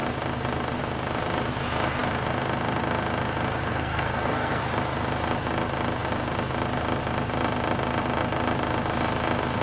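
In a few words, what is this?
bus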